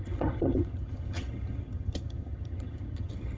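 Brush applicator scraping copper anti-seize onto the threaded aluminium body of a coilover shock as it is handled. There are two or three short scrapes about half a second in, then a few faint clicks.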